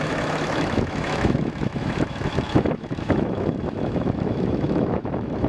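Ram 3500's 6.7-litre Cummins turbo diesel idling, with an uneven, gusty rush over it.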